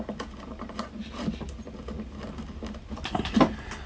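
Light clicks, taps and scratches of small hand work on an OO gauge model railway layout: a small pointed tool working scenery pieces into the ballasted baseboard, with a louder cluster of clicks about three and a half seconds in, over a low steady hum.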